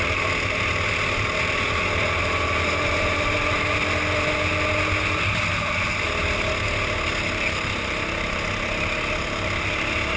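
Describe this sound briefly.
Go-kart engine at racing speed, heard from a helmet-mounted camera, its revs rising and falling through the corners.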